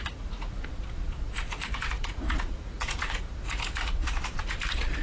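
Computer keyboard typing: short runs of quick keystrokes broken by brief pauses.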